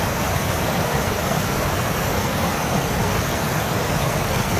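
A flooded mountain river rushing over rocks: a loud, steady torrent of white water.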